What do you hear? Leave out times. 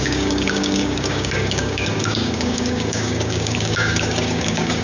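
Wire whisk beating a runny egg-and-oil mixture in a glass bowl, with light, irregular clicks as the wires strike the glass.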